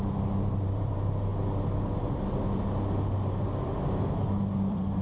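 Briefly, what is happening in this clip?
Loud, steady drone of a de Havilland DHC-3 Otter floatplane's engine and propeller at takeoff power, heard from inside the cabin during the takeoff run and climb-out.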